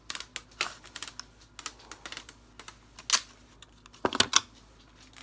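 Clear packing tape being pulled from its roll and wrapped onto a tripod's plastic phone clamp: rapid sticky crackles and clicks, with louder bursts about half a second in, about three seconds in, and twice around four seconds in.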